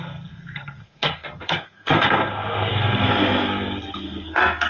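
Kitchen items being handled and set down on a tiled counter and wooden chopping board: a few light knocks, a stretch of rustling about halfway through, then a sharp clatter near the end.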